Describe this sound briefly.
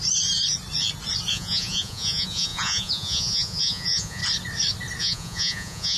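Nestling birds begging.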